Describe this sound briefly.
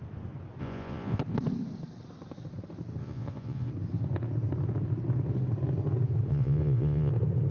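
Double sonic boom from a returning Falcon 9 first-stage booster.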